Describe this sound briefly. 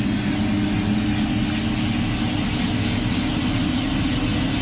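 Helicopter's engine and rotor running in a steady loud drone.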